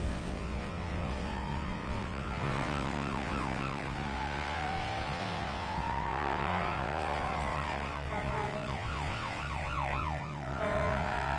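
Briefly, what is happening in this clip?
Car-chase sound: car engines running hard under repeated wavering tyre squeals and a police siren wail.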